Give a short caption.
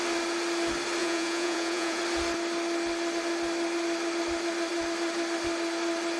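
High-speed countertop blender running steadily, blending vegetables, ice and liquid into a smoothie.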